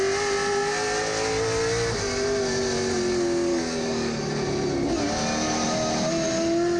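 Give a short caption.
Late model stock car's V8 engine at racing speed, heard from inside the cockpit.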